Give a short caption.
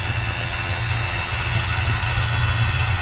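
Electric vacuum pump running steadily with a low, even hum and hiss, drawing vacuum on the laminator's suction plate.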